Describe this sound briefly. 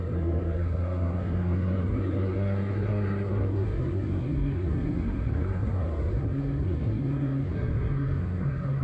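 Honda VTR1000F Firestorm's 90-degree V-twin engine heard on board while riding, its note rising and falling with the throttle.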